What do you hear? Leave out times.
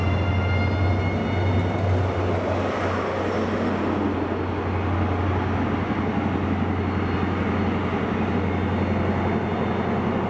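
A Class 43 HST diesel power car approaches along the platform line, its engine drone steady under loud rolling wheel noise.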